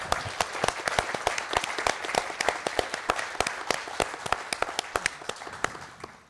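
A congregation applauding, many hands clapping at once, dying away about six seconds in.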